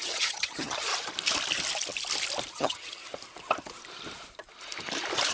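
Small boat being loaded at the water's edge: water splashing, with irregular knocks and clatter of gear against the boat.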